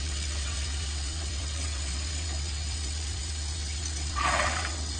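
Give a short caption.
Cold kitchen tap running steadily into a stainless steel sink, with a steady low hum.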